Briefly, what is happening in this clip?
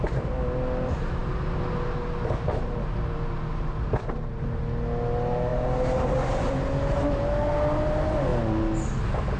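Infiniti Q50's VR30 twin-turbo V6, tuned on E85 with bolt-ons, heard from inside the cabin while driving under load.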